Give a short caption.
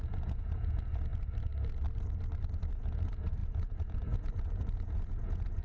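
Quad bike (ATV) engine running steadily while being ridden, a continuous low drone with no break.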